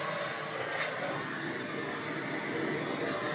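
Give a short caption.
Handheld butane torch on a gas canister burning steadily as its flame heats blue PVC pipe to soften it for bending.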